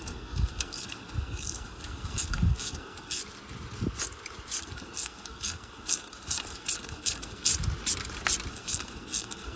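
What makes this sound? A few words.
ratchet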